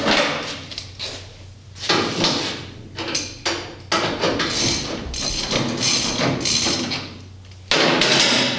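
Metal clanks and scrapes of a jack and its steel handle as the center jack under the cart is worked down, in an irregular run of knocks, the loudest starting suddenly about seven and a half seconds in.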